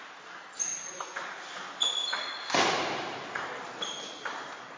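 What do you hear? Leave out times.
Table tennis ball struck back and forth between rackets and table: a rapid, uneven series of sharp clicks and short pings, ringing in a large hall.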